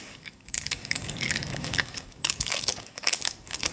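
A small chewing-gum packet being picked open by hand: irregular crinkling and crackling of the wrapper.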